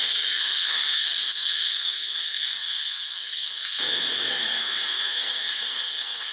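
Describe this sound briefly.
Steady, high-pitched insect chorus from the forest.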